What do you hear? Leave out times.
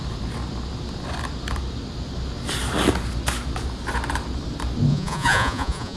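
A few short rustles and scrapes over a faint steady hiss and hum.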